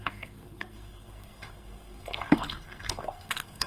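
Slime being squished, giving soft wet clicks and pops: a few scattered clicks, then a denser run of sticky crackles from about two seconds in.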